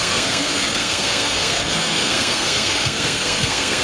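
Steady FM radio static hiss from an SDR receiver tuned to 96.4 MHz, where a distant station is picked up only weakly by meteor scatter, so its audio is mostly buried in the noise.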